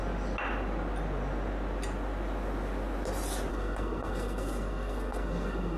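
Metal spoon stirring milk into a thick mango and semolina cake batter in a stainless steel bowl: soft wet squishing and scraping, with a sharp clink of the spoon against the bowl about half a second in and a few lighter taps after.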